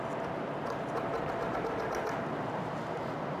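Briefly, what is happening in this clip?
Chef's knife chopping fresh herbs on a wooden cutting board.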